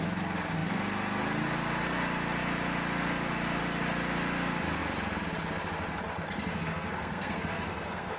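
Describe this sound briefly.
Kawasaki FC420V single-cylinder engine on a walk-behind mower running after a key start.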